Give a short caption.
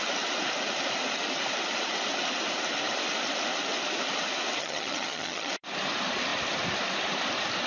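Small rocky brook rushing and splashing over stones and a low cascade, a steady rush of water.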